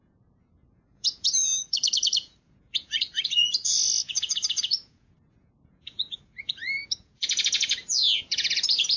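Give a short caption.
A small finch singing.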